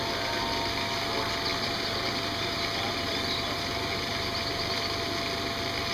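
A steady low drone of a running motor, unchanging throughout, with a constant thin tone above it.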